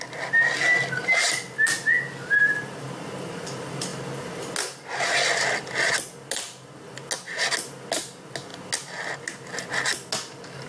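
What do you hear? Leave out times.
Fingerboard (a miniature finger skateboard) clacking and rolling on a tabletop.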